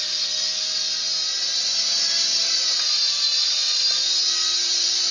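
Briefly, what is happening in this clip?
KY202 toy coaxial helicopter in flight: the steady high-pitched whine of its small electric motors and twin rotors.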